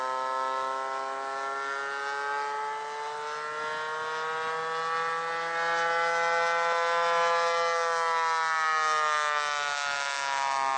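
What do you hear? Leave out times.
Radio-controlled model airplane flying overhead, its motor droning.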